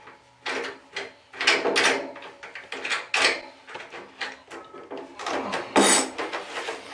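Metal tools and hardware clanking and rattling as they are handled, in about four separate bursts with a short metallic ring, the loudest near the end.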